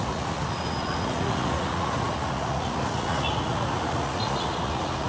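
Steady street traffic noise at a busy city junction: cars, minibuses and motorcycle taxis running, heard as a continuous low rumble without any single standout event.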